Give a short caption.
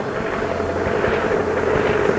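Radial engine of a single-engine propeller monoplane running steadily and growing slowly louder, heard on an old newsreel soundtrack.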